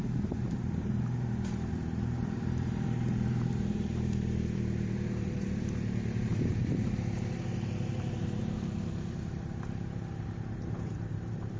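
An engine running with a steady low hum, loudest around the middle and slowly fading toward the end.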